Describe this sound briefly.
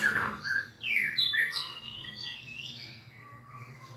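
White-rumped shama singing.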